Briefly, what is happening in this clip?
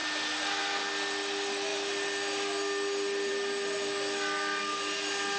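Eight-spindle 4-axis CNC wood router running, its spindles whining in several steady tones as the cutters carve wooden workpieces turning on the rotary axes.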